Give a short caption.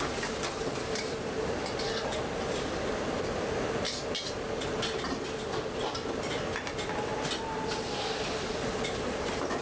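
Beaten egg sizzling as a thin sheet in a hot wok over a gas burner, with a steady hum underneath and a metal spatula scraping and clinking against the wok now and then.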